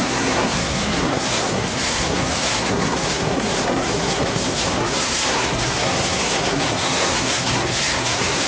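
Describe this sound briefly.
Steady wind buffeting the microphone over sea water rushing and splashing past a boat under way.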